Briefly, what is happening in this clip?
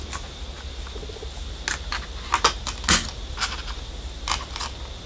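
Scattered clicks and taps from a metal SteelBook Blu-ray case and its disc being handled.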